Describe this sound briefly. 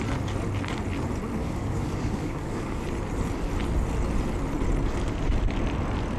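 Steady road noise with motor traffic, picked up on a bicycle rider's clip-on mic during a ride.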